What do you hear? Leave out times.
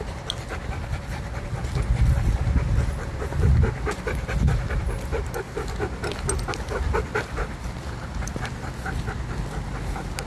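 Dog panting quickly and steadily while walking on a leash, with low rumbling on the microphone.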